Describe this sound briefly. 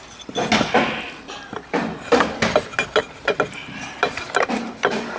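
Irregular metallic clinks and knocks as an outboard motor's lower unit is handled and pushed up against the midsection housing to line up the driveshaft and shift rod.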